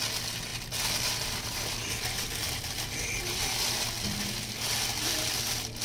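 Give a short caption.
Crinkling and rustling of a plastic produce bag being handled, with a faint steady hum of a running microwave oven underneath.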